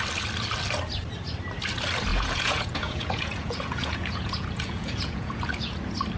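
Water poured from a jug into a large aluminium bowl of raw octopus, then, from about three seconds in, hands swishing and squeezing the octopus in the water, with irregular small splashes as it is washed.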